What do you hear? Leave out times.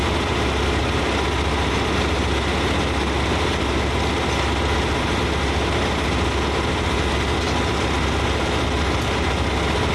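Diesel locomotive engine idling with a steady low hum.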